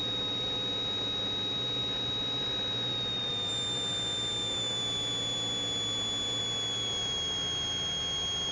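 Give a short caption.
High electrical whine from the Cessna 172's alternator, heard through the cockpit intercom audio. Its pitch follows engine speed, easing down in small steps as power is reduced on final approach.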